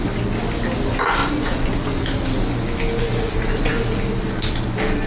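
Metal forks and knives clinking and scraping on ceramic dinner plates as two people eat, in scattered taps with a sharper clink about one and a half seconds in and more near the end, over a faint steady hum.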